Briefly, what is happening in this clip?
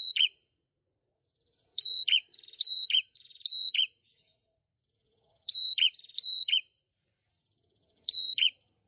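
A red-headed prenjak, a small caged songbird, calling over and over in a loud, clear voice. Each call is a short, sharp chirp that slides downward.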